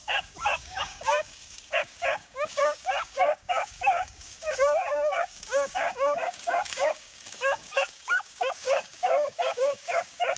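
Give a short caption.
A small pack of beagles baying on a rabbit's scent trail, giving tongue in rapid, overlapping barks that run almost without a break.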